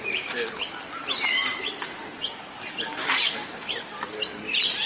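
Birds chirping and calling in many short notes and quick pitch glides, with one brief harsh call or rustle about three seconds in, louder than the rest.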